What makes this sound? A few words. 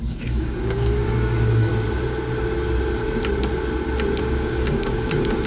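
electrical hum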